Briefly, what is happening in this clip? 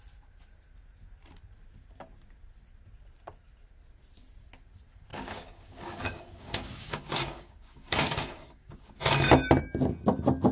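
Electric meat grinder's motor running steadily with a low hum while it extrudes ground chocolate candy.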